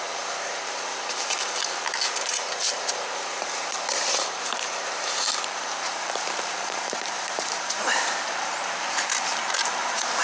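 Shovel blade digging into dry sandy soil and leaf litter, with irregular sharp crunches and scrapes, several in quick succession at times.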